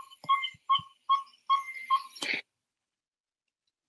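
A short, high whistle-like note repeated evenly about six times, roughly two or three a second, cut off by a sharp click about two and a half seconds in.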